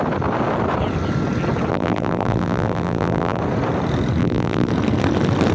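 Motorcycle running along a road at speed: a steady engine drone mixed with wind buffeting the microphone.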